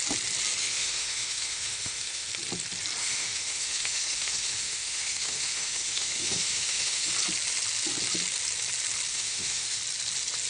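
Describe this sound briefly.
Sliced potatoes and onions sizzling steadily as they fry in oil in a pan, with a few scrapes and knocks in the pan as they are turned and stirred.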